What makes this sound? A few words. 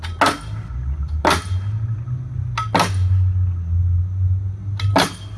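pull-up bar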